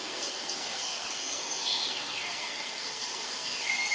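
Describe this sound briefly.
About four high, whistled animal calls over a faint steady background hiss.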